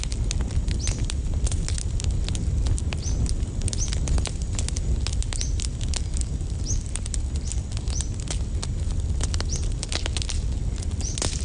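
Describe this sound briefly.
Wood fire crackling in a clay stove, a steady stream of sharp pops and snaps over a low rumble.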